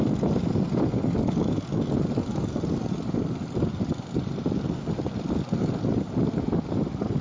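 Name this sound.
boat engine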